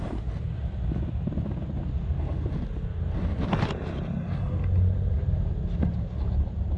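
Motor scooter heard from the rider's seat while riding slowly: a steady low rumble of engine and wind on the microphone, with a few sharp knocks, the loudest about three seconds in.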